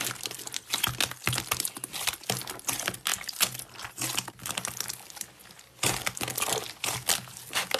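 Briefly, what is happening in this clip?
Hands squeezing and kneading wet slime in a bowl of water: a dense, irregular run of short pops and clicks.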